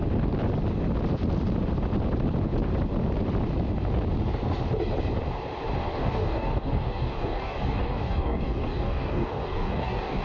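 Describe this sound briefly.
Passenger train running along the track, heard from an open coach doorway: a steady rumble of wheels on rails.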